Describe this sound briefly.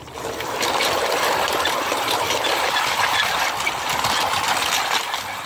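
G scale model train running along its track, heard close up from on board: a dense, steady mechanical rattle with many small clicks of the wheels on the rails.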